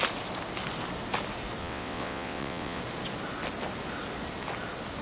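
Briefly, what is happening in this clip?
Wind on a camcorder microphone, a steady rushing noise.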